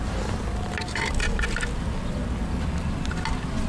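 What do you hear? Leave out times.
Metal spoon scraping and knocking inside a terracotta clay pot as cooked food is scooped out.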